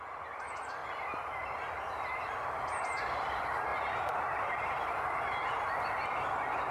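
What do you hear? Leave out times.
Outdoor waterside ambience.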